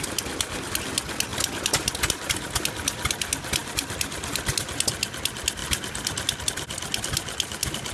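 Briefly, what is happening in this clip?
Small homemade four-stroke overhead-valve gasoline engine running steadily, a fast, even clatter of firing strokes and valve gear. It has no governor, so it runs continuously instead of hitting and missing.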